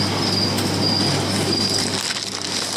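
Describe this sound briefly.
Plastic fish bags crinkling and rustling as they are handled and pulled out of a plastic-lined shipping box.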